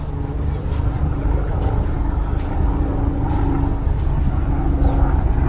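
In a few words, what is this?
engine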